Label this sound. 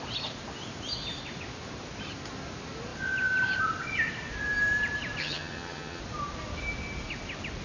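bird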